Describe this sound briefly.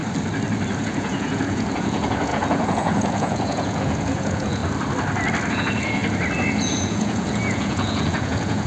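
Small birds chirping in woodland over a steady low rumble.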